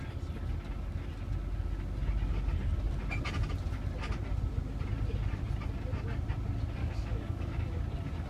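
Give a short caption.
City bus in motion, heard from inside the cabin: a steady low engine and road rumble, with scattered rattles and clicks from the bodywork.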